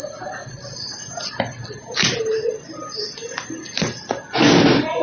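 A steady high-pitched whine runs throughout, like a continuous insect trill or an electrical whine. A few faint clicks and a brief rustle near the end sound under it.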